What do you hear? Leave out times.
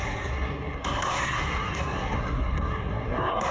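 Badminton rackets striking a shuttlecock in a rally.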